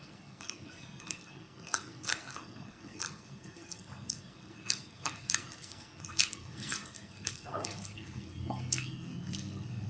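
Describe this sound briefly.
Close-up chewing and mouth smacks from a man eating puri with potato curry by hand.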